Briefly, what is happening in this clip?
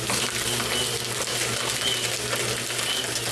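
AmazonBasics 12-sheet cross-cut paper shredder motor running on a 20-sheet stack, well over its 12-sheet maximum, with its overload light lit.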